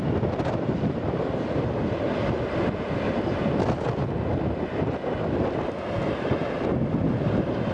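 Freight train of tank wagons rolling past on the far track: a steady rumble of wheels on rail.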